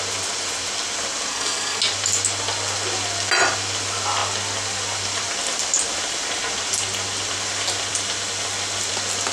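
Hot oil in a stainless steel kadai sizzling steadily around a little test batter, with a few sharp pops, the loudest about three seconds in. The oil is hot enough for deep-frying vadai.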